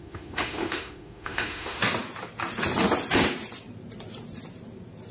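Paper rustling and flapping as a page of a children's picture book is turned, in a handful of short, sharp bursts, the sharpest about three seconds in.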